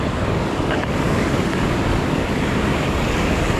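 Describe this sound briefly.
Sea surf rushing and breaking, with wind buffeting the microphone; a steady noise with no let-up.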